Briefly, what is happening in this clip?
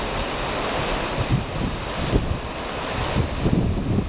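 Rushing river water, a steady hiss, with wind buffeting the microphone in irregular low rumbles.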